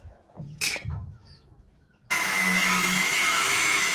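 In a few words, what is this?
angle grinder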